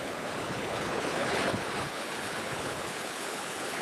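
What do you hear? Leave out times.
Strong offshore Santa Ana wind buffeting the microphone over the rush of surf breaking, swelling and easing in gusts.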